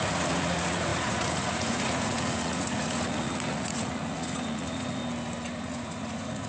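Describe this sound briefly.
John Deere 6250R tractor's six-cylinder diesel engine running steadily under load as it pulls a six-furrow reversible plough through the soil.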